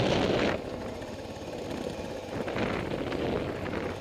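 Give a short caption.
Wind rushing over the microphone of a camera riding on a moving motorcycle, with the bike's engine running underneath.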